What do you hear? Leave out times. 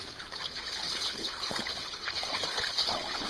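Splashing of a dog and a person wading through a shallow, rocky creek over the stream's steady running water.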